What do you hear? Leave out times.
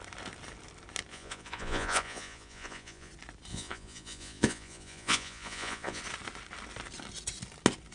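Dyed blocks of gym chalk crushed and crumbled by hand into a pile of chalk powder and chunks: irregular crunches and crackles, some sharper snaps among them.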